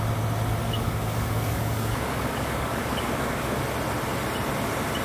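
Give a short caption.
Steady rushing noise of fire hose streams spraying onto a burning aircraft fire trainer.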